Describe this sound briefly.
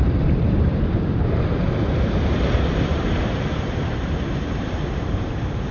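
Sea surf washing against shoreline rocks, with low wind noise buffeting the microphone, the whole slowly easing in level.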